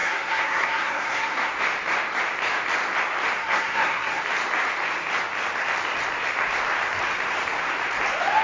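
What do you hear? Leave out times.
Audience applause breaking out right after the final chord and running on steadily, with a few short calls rising above the clapping.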